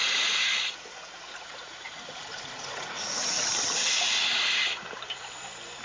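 Scuba diver breathing underwater through a regulator: two long hissing breaths about three seconds apart, with quieter bubbling and a few faint clicks between them.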